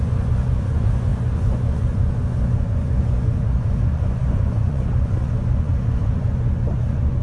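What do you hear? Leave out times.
A ferry's diesel engines running steadily under way, a deep, even hum and rumble with no change in pace.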